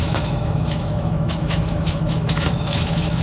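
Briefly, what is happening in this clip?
Comic books being handled and shuffled in a stack: soft rustling and light taps.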